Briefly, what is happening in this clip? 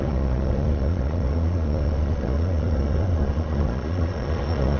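Steady low drone of a ship's engine machinery.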